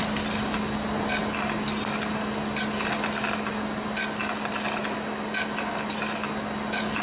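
Low-temperature gamma-type Stirling engine of metal and glass running slowly on a cup of hot water, clicking once about every second and a half as the flywheel turns. The owner hears a little too much friction in it and guesses something is dragging.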